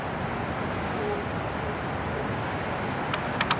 Pierce Point Ranch barn ambience
quietude at the Pierce Point Ranch in Point Reyes park
CA, USA, 12 April, ~09:00